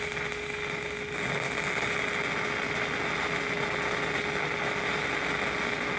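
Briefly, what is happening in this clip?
Stick welding arc burning a 6010 electrode.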